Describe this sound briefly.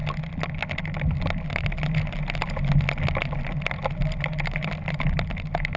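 Storm wind, rain and spray buffeting the camera, with water rushing past the hulls of a tandem outrigger kayak, over a steady low engine hum.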